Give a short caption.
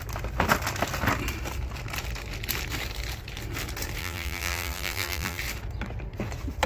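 A hand rummaging through a plastic storage bin of electrical parts, crinkling plastic bags and paper packaging, with scattered clicks and knocks as items shift against each other and the bin.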